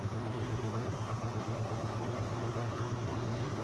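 Class 43 HST power car's diesel engine idling at a standstill: a steady, loud, throbbing low hum with a few fainter higher tones above it.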